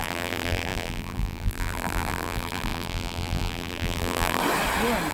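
Small waves washing onto a sandy shore, swelling and fading a few times, with wind buffeting the microphone. A faint voice is heard near the end.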